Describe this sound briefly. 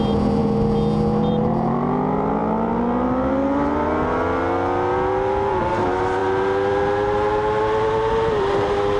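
Inline-four superbike engine pulling hard through the gears, its pitch climbing in each gear and dropping at each upshift, over heavy wind rush.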